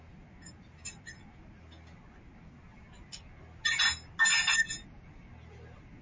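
Metal gym equipment on a home cable-pulley machine clinking: a few light clicks, then two loud ringing metallic clanks in quick succession about two-thirds of the way through.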